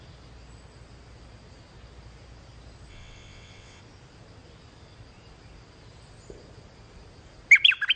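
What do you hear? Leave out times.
Bulbul (merbah) decoy calls: four bursts of short, quick chirping notes separated by long pauses. The first two bursts are runs of several notes and the last two are brief.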